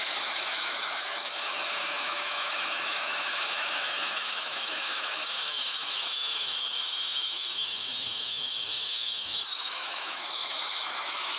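Angle grinder with a cut-off wheel cutting through the metal canister of a fuel filter and pressure regulator, with a steady high-pitched grinding that eases for a moment about nine and a half seconds in.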